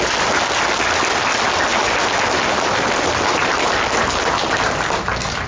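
Audience applauding: a dense, even clapping that starts abruptly and dies away near the end.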